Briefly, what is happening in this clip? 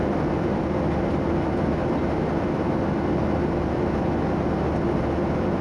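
Steady cabin noise of an airliner in cruise: the even rush of air and engines, with a constant hum in the low-middle range.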